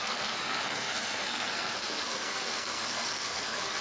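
Spring water cascading down an icicle-covered rock ledge: a steady splashing hiss of falling water.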